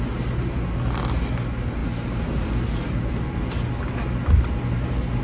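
Light rustling and clicking as quilting fabric is handled on the table, over a steady low drone of lawn cutting outside. About four seconds in, a single dull thump as the steam iron is set down onto the fabric on the wool pressing mat.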